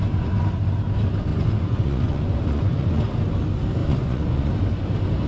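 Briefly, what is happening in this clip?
Single-engine high-wing plane's piston engine running at high power in a steady drone during the takeoff roll, heard from inside the cabin.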